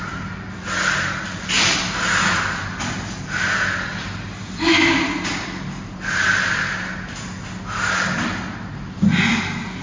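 A woman breathing hard while recovering from a high-intensity interval: a run of heavy breaths, about one a second, with a short voiced sound about four and a half seconds in.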